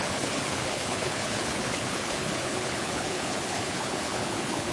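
Small waterfall rushing steadily as water pours over rocks into a stream.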